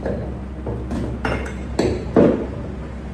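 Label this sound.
glass bottle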